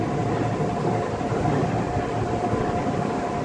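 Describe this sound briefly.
Steady mechanical hum and hiss of room background noise.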